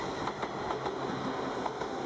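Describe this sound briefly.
Izuhakone Railway Sundu Line electric commuter train running along the track, wheels clacking over the rail joints.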